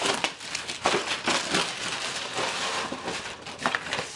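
Packaging crinkling and rustling as a parcel is torn open by hand and its wrapping and paper sheets pulled out, with many quick crackles and rips.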